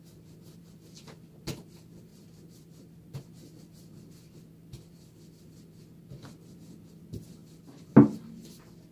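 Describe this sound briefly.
About ten short rubbing or brushing strokes, one after another.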